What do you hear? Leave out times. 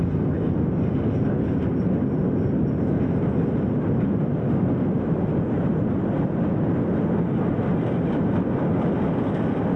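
Chicago L rapid-transit train running on the elevated structure, heard from aboard.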